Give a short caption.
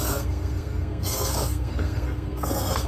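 A person slurping noodles.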